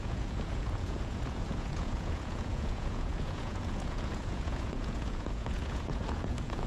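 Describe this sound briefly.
Steady rain falling on the ground, an even hiss with scattered sharper taps of heavier drops here and there.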